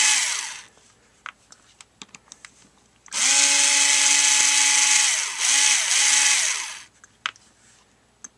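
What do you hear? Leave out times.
Ryobi cordless drill/driver backing out the small screws that hold the back cover on a two-stroke trimmer carburetor.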